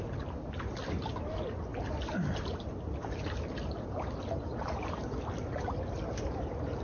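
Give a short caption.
Small waves lapping against the lakeshore.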